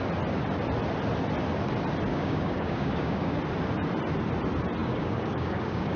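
Steady, even rushing noise that holds one level throughout, with no rise and fall of breaking waves.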